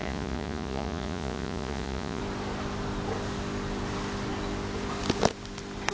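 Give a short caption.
Steady low machine hum with several fixed tones under a hiss.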